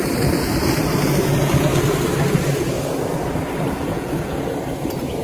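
Wind rumbling on the microphone on an open boat, with a steady low hum underneath. Faint quick ticking comes in near the end.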